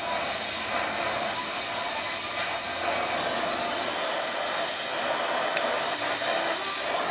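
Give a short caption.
Oxy-fuel brazing torch flame hissing steadily while it heats a steel bicycle frame joint for brazing.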